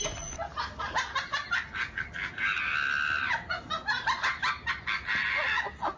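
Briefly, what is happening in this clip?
A woman shrieking and laughing in quick high bursts.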